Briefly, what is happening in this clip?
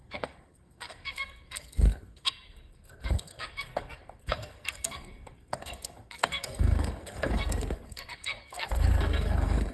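Zebra finches calling over and over with short nasal beeps, mixed with low thumps and wing flutters as birds fly in and land.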